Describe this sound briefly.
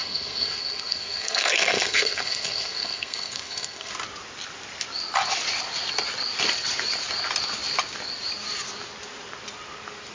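An insect chirring high and steady in long pulsing trains that break off and start again.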